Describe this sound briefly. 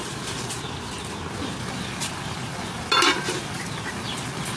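Food cooking in a covered wok, a steady sizzling hiss.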